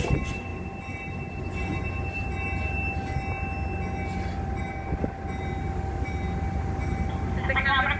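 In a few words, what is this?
train bell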